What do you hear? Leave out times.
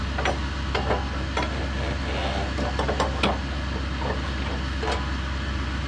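Gas engine of a Woodland Mills HM130 bandsaw sawmill idling steadily.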